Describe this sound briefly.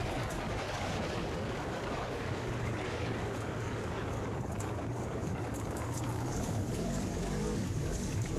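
Off-road vehicle driving over a dirt-and-gravel track: steady engine and drivetrain noise mixed with tyre rumble and wind buffeting the microphone.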